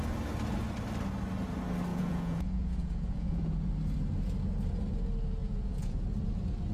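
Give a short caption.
Boosted, LS-swapped Pontiac Firebird V8 heard from inside the cabin on a drag-strip run.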